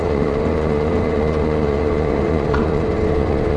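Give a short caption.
Silo ventilation blower and conveyor running with a steady, humming drone.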